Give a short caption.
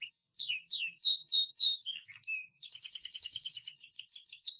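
Domestic canary singing.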